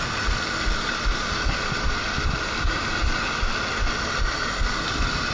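Spinning reel being cranked to bring in a hooked fish, with irregular low thumps of handling and wind on the microphone a few times a second over a faint steady whir.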